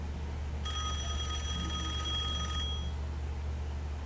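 A telephone bell rings once, a single ring of about two seconds starting about a second in.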